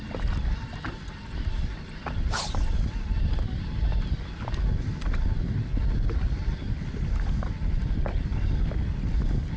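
Wind buffeting the microphone in a steady low rumble, with scattered small clicks and one brief hiss about two and a half seconds in.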